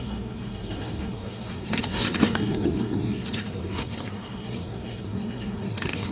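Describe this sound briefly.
Plastic packaging and bubble wrap being handled while unboxing: scattered light clicks, taps and crinkles at irregular moments.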